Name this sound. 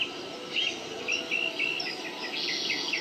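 chirping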